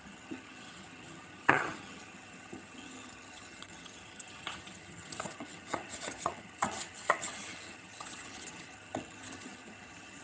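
Wooden spoon stirring soup in a wok-style pan, knocking and scraping against the pan: one sharp knock about two seconds in, a quick run of clicks and taps around the middle, and one more knock near the end.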